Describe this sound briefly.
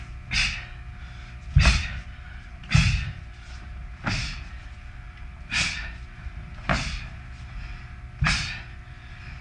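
Taekwondo practitioner in a cotton dobok performing the pattern Eui-Am.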